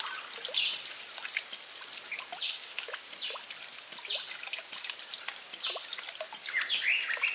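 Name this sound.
bird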